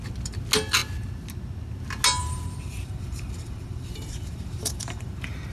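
A screwdriver and fingers working the parking-brake shoe star-wheel adjuster inside a 2005 Subaru Legacy's rear drum-in-hat brake. Two sharp, ringing metal clinks come about a second and two seconds in, then light scattered ticks, over a low steady hum.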